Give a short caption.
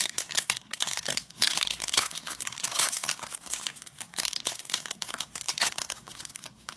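Foil Pokémon booster pack wrapper being torn open and crinkled in the hands.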